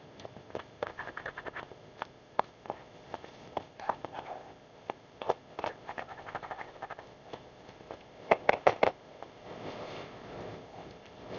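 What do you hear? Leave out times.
Camp cooking gear being handled by a small stove: a long run of sharp clicks, taps and scrapes.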